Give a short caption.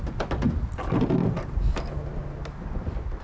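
Irregular knocks, taps and clatter of transducer cables, connectors and a washer being handled against a plastic kayak hull, coming in clusters with a couple of quieter stretches.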